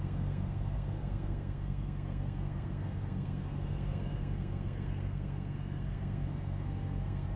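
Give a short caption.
Cessna 172S's four-cylinder Lycoming engine and propeller droning steadily, heard from inside the cabin.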